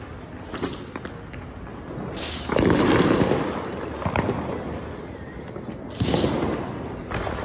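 Diwali firecrackers going off: several sharp bangs, each trailing off in an echo, the loudest about three seconds in, with more near four and a half and six seconds.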